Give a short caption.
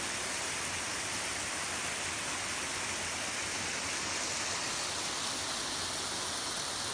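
A small, shallow creek running over rocks: a steady, even rush of water.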